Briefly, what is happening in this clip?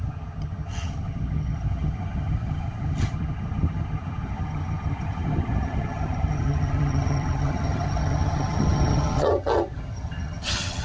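Union Pacific train passing, its diesel locomotives giving a steady low rumble with wheel noise on the rails.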